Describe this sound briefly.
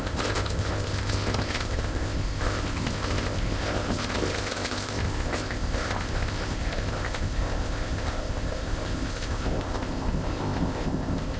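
Wind buffeting the microphone of a handlebar-mounted camera as an enduro mountain bike descends a dirt trail at speed, with tyres on loose dirt and the bike rattling and knocking over bumps.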